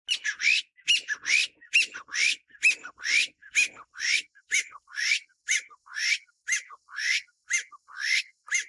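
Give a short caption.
Taiwan bamboo partridge calling.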